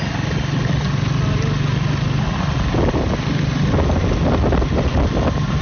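Motorcycle engine of a Philippine tricycle (motorcycle with sidecar) running steadily as the passenger sidecar rides along. From about two and a half seconds in, uneven knocks and rattles join the engine hum.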